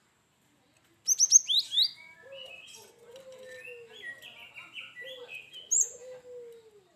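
Cinereous tit (gelatik batu) calling: a loud burst of sharp, steeply falling high notes about half a second in, then a busy run of twittering notes with a short high note near the middle. A lower, arching note repeats beneath the twittering.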